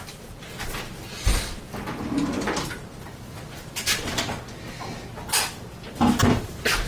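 Scattered light knocks and clicks of kitchen items being handled on a counter, with a low thump about one and a half seconds in and a quick run of sharper clicks near the end.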